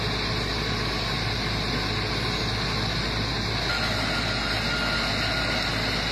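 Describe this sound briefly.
Punni combine harvester running steadily as it cuts and threshes standing wheat, a dense mechanical drone from engine and threshing gear.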